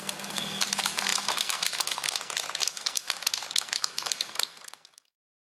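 White doves released by hand and taking off together, their wings clattering in dense, irregular flaps; the sound cuts off suddenly about four and a half seconds in.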